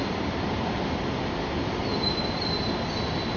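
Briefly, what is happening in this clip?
Steady rushing background noise, with a few short high squeaks scattered through it and some brief faint sounds.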